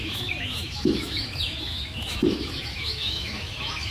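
Small birds chirping continuously in the background. Over them, two short, loud mouth sounds from someone eating, about a second in and again halfway through.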